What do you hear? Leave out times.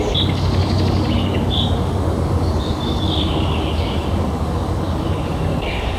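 Several forest songbirds singing and calling over a steady background hiss: scattered chirps and whistles.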